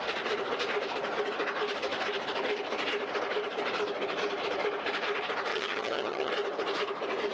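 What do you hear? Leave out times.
LNER A4 Pacific 60007 'Sir Nigel Gresley' and its coaches running along the line: a steady, even train noise with many quick clicks of wheels over the rails and a steady hum underneath.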